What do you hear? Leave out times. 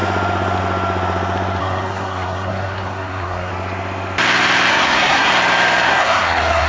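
John Deere 8200 tractor's six-cylinder diesel engine running steadily under load while pulling a plough through the soil.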